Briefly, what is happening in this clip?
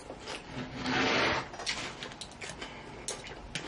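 Chewing and crunching of a mouthful of lettuce salad, with scattered clicks and scrapes of a plastic fork against a wooden salad bowl and a paper plate.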